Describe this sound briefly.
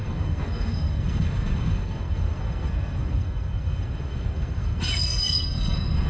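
Autorack freight cars rolling past at close range.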